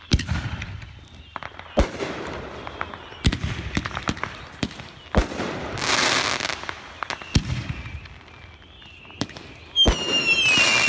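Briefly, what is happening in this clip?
Consumer fireworks, mortar shells and Roman candles, launching and bursting.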